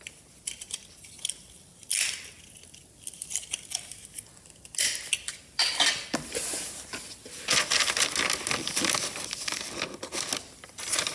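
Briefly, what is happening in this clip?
Christmas wrapping paper being handled: a few light clicks and one sharp snap.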